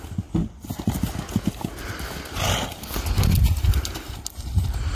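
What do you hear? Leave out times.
A horse's hooves cantering and jumping over cross-country fences.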